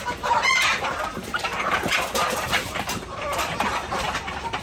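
Domestic chickens clucking, several birds calling at once, with one louder call about half a second in.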